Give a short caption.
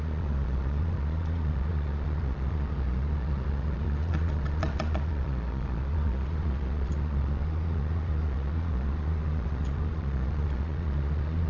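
A steady low rumbling hum.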